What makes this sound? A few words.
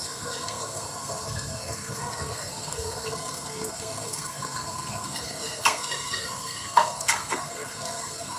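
stirring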